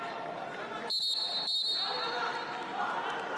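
Two short, shrill whistle blasts, about a second in and again half a second later, over the murmur of voices in an arena during a wrestling bout.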